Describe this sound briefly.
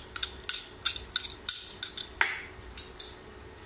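Spoon tapping and scraping onion paste out of a small bowl into a wok.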